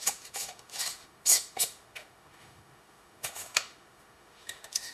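Metal canning rings being screwed onto glass mason jars fingertip tight: a scattered series of short clinks and scrapes of metal on glass, the loudest about one and a half seconds in.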